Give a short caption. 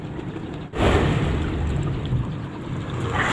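Motor vehicles passing on a road.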